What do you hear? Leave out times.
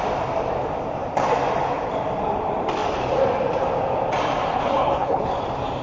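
Racket hits in a doubles rally.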